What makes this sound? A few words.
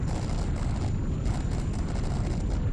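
room tone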